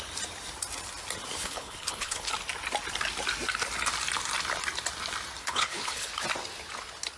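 A pig eating fruit scraps from the ground: an irregular run of small smacks and crunches as it chews with its snout in the food.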